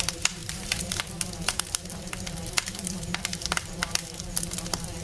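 Dense, irregular crackling and popping over a steady low rumble, as in a crackling-fire sleep ambience track.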